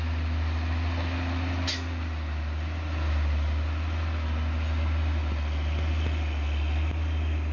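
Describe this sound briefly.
Diesel engines of loaded cargo trucks labouring up a gravel incline, a loud low steady drone that grows as one truck draws close and passes.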